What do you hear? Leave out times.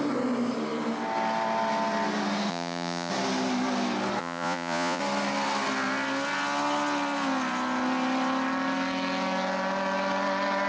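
Several 1.3-litre four-cylinder touring cars (Ladas, Samaras and a Zastava) racing past one after another. Their engines overlap, rising and falling in pitch as they rev through the corner and change gear.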